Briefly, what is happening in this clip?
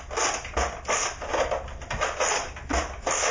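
Nerf Zombie Strike Slingfire dart blaster fired as fast as possible: a rapid run of hard plastic clacks and clicks from its sling-style lever priming, and dart shots.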